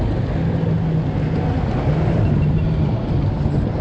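Boat engine running steadily at low speed, its low hum wavering a little, with wind and water noise.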